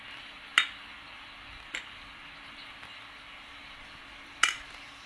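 A metal spoon clinks sharply against a steel bowl twice, about half a second in and near the end, with a fainter tap in between, over a steady low hiss.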